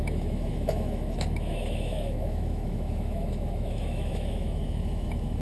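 A steady low rumble like a running engine, with a soft hiss coming and going about every two seconds and a couple of faint clicks.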